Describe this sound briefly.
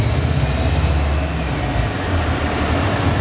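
Supercharged Subaru Legacy flat-four engine running under load on a chassis dyno, with an Eaton M62 supercharger.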